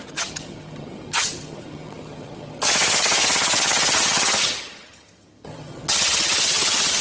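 Suppressed AR-15 firing on full auto: two bursts of about two seconds each, the first starting a little past two and a half seconds in and the second about a second and a half after the first ends.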